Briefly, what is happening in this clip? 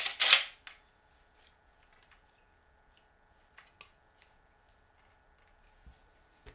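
Handling noise as a compact router is set onto a plywood-and-aluminium jig base.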